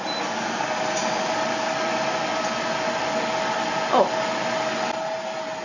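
De'Longhi MultiFry multicooker running: its hot-air fan blowing with a steady hum while the vegetables fry in oil in the heated pan. A short falling sound about four seconds in.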